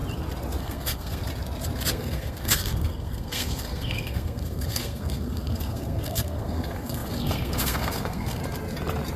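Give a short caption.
Light clicks and taps of a metal hand coffee grinder being knocked to empty its ground coffee into a paper filter, over a steady low rumble, with a few short bird chirps in the background.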